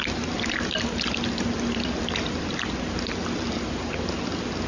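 Wooden chopsticks stirring thick curry sauce and udon noodles in a ceramic bowl: a quick run of small wet clicks and squelches that thins out after about three seconds.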